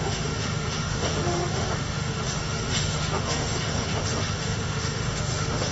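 Backyard chickens clucking softly as they forage, with short high chirps scattered throughout over a steady low hum.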